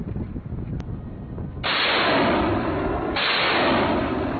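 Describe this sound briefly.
Artillery fire.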